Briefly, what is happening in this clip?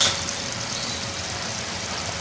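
A pan of dal simmering on a gas stove, a steady low sizzling hiss.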